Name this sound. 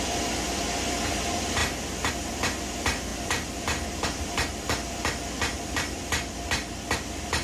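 hammer on anvil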